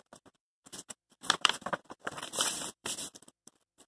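Sheets of thick, glossy decorative paper being handled and swapped on the floor, rustling and crinkling in several bursts, loudest around the middle.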